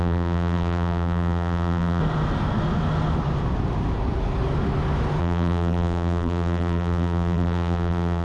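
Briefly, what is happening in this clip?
Motorcycle engine running at riding speed under wind and road noise.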